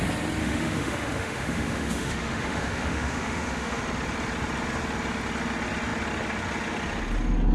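Steady running noise of the Mercedes-Benz Vario 818 expedition truck's diesel engine and tyres on a gravel track, growing louder and deeper about six and a half seconds in.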